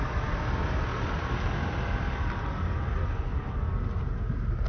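Steady low rumble of outdoor background noise, with a few faint ticks near the end.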